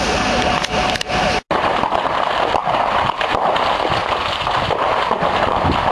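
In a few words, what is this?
building fire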